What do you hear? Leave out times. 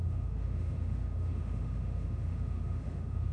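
Motor yacht's engines running steadily underway: a constant low drone with a faint steady whine above it.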